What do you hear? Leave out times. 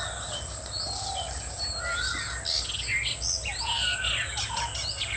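Many small birds chirping and calling, with short whistled notes overlapping throughout, over a steady high-pitched insect drone.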